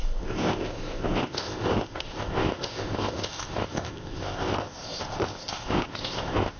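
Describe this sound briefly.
Chunks of frozen shaved ice coated in matcha powder being bitten and chewed: dense, irregular crunching and cracking of ice, one crunch after another.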